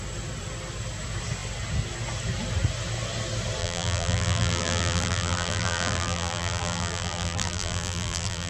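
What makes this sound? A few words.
ambient noise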